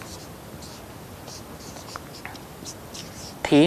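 Marker pen writing on a whiteboard: faint, scattered short scratchy strokes. A short spoken word comes near the end.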